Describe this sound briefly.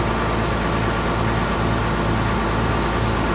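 John Deere 7720 Titan II combine's six-cylinder diesel engine running steadily at idle, its first run after sitting since last fall, heard inside a steel machine shed.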